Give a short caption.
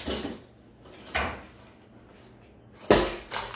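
Kitchenware being handled on a counter: a series of short knocks and clatters.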